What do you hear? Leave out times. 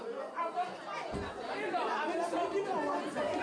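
Many people talking at once in a large room: a steady hubbub of overlapping voices.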